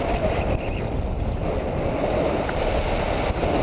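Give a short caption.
Wind rushing over the GoPro's microphone in flight under a tandem paraglider: a loud, steady, low rushing noise.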